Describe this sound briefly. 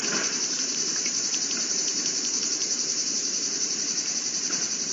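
Insects chirring steadily in a faint, high, even drone, with soft rustles and light ticks now and then.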